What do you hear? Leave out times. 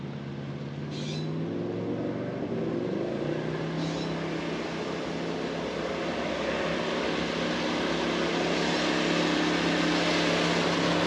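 An engine running and drawing steadily nearer, growing louder across the whole stretch.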